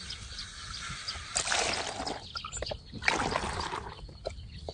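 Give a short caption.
Liquid nettle manure being bottled by hand: it splashes and sloshes as it is poured through a plastic funnel into a plastic bottle and as a plastic bottle is dipped into a bucket to fill it. The liquid sounds come in irregular bursts, with small knocks of plastic between them.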